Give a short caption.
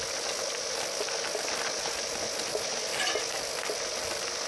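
Steady hiss with scattered sharp clicks and ticks as a mountain bike rolls past on a loose stony track.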